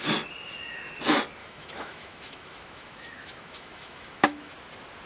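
Two short breathy rushes of air about a second apart, then a single sharp click about four seconds in, as hands work inside the opened back of a CRT television.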